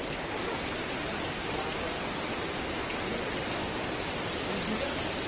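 Rain falling steadily on broad leaves and puddled ground, an even hiss that does not let up.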